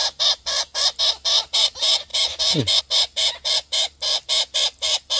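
Young Australian king parrot giving its begging call, a short loud call repeated evenly about four to five times a second without a break: a juvenile asking its parents to feed it.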